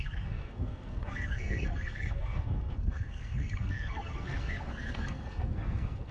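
Strong wind buffeting the microphone over choppy water lapping around a small boat.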